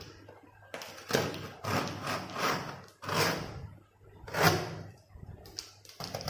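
Utility knife slitting packing tape along a cardboard monitor carton: about five short scraping strokes, a second or so apart.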